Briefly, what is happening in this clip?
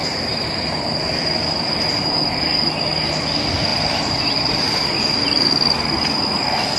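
Steady, high-pitched drone of forest insects, one unbroken note that holds throughout, over a soft background hiss.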